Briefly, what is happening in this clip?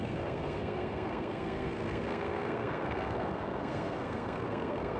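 Honda Grand's small single-cylinder four-stroke engine, running a 24 mm PE carburettor, accelerating on the road.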